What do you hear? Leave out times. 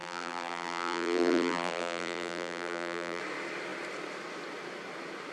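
Road traffic going by.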